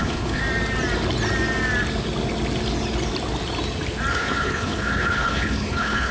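A bird calling over and over, about one call a second, in two runs with a pause of about two seconds between. Under it runs the low steady hum of an electric trolling motor at slow speed, with water noise.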